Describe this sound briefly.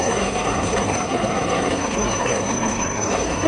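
Rail wagons loaded with long rail panels rolling along the track with a steady rumble.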